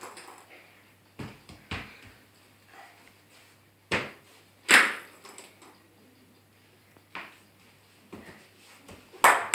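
Scattered sharp knocks and thumps on a hard floor, about six spread out, then a quick run of several together near the end as the cat dashes across.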